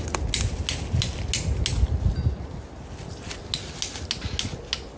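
Sharp taps and small cracks as a hatchet blade is worked into the end of a fresh-cut green stick to split it. There is a quick run of clicks, a short pause, then another run.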